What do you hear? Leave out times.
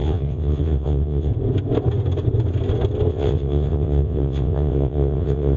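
Mitsubishi Lancer Evolution IV rally car's turbocharged 2.0-litre four-cylinder engine pulling hard under acceleration on gravel, heard from inside the cabin. Loose gravel pings and clatters against the underbody as many short sharp clicks.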